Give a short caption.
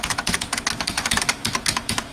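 Computer keyboard typing.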